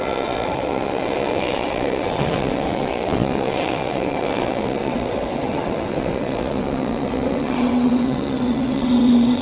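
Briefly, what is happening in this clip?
Berlin U-Bahn class H train pulling out of the station and accelerating past. Under the rolling rumble of the cars, the drive's whine climbs steadily in pitch.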